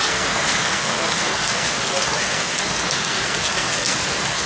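Heavy cloudburst rain, a steady hiss of downpour with sharper drop hits now and then.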